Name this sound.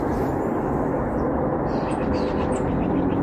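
scythe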